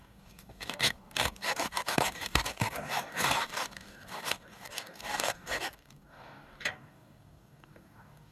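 A flat bar scraping and rubbing against asphalt roof shingles around a PVC conduit pipe in a quick run of strokes that stops about five and a half seconds in, followed by a single sharp click.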